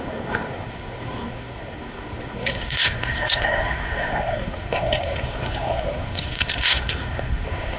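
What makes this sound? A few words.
rooster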